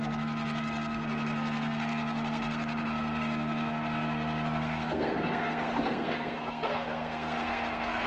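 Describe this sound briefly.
Large turbine helicopter running on the ground, its rotor and engines making a steady noise with a constant high whine.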